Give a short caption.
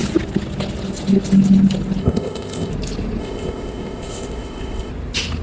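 Poodles chewing pieces of chicken, with scattered small crunching clicks.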